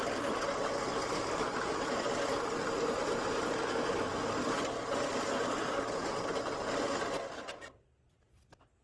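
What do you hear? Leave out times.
A drill press running, its bit boring into a small titanium knife-guard plate clamped in a drill-press vise.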